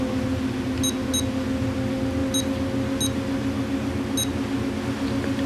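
Futaba 14SG transmitter giving five short, high key beeps as its cursor is stepped across the telemetry screen to the distance readout, over a steady low hum.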